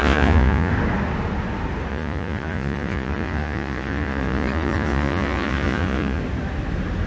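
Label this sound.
street ambience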